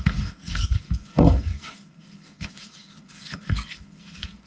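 Wooden rolling pin rolling out a disc of dough on a silicone baking mat: a run of soft knocks and rubs, the loudest thump about one and a half seconds in. Fewer, lighter handling noises follow as the dough is turned by hand.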